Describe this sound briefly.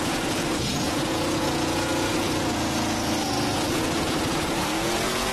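Drag-race car engine, a box-body Chevrolet Caprice, running at a low idle under shouting crowd voices.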